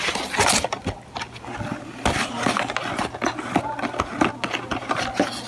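Cardboard toy box being handled and opened: irregular scrapes, taps and knocks of cardboard and packaging being pulled about.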